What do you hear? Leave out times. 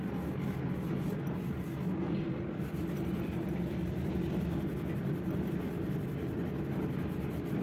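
Kitchen wall tiles being scrubbed by hand with a small scrubber, a steady rubbing over a constant low hum.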